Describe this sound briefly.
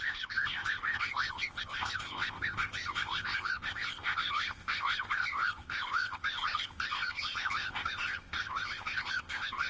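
A dense, unbroken chorus of many overlapping honking animal calls.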